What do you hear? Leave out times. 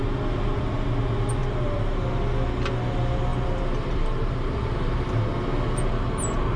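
Ship's deck crane running as it works: a steady low machinery hum with wavering whining tones that rise and fall with the load.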